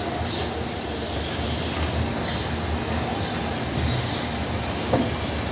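Several short, faint, high chirps of house sparrows over steady low background noise.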